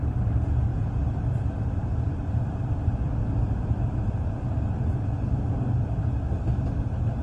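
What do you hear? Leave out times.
Passenger train running at a steady pace, a constant low rumble heard from inside the carriage.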